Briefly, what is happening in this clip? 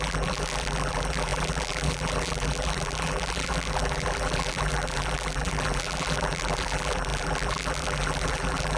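Steady hiss of running water from a small stream.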